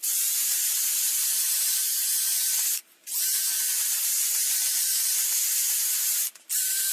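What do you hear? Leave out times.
Cordless drill spinning an abrasive attachment against a rusty cast-iron cylinder wall of a Chevy 350 small-block, scrubbing the rust off the bore.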